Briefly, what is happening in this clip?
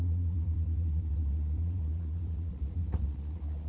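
Audi S4's supercharged 3.0 V6 idling through an AWE Touring exhaust, with a steady low hum.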